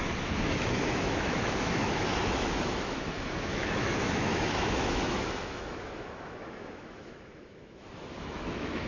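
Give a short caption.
Ocean surf: waves washing in and drawing back.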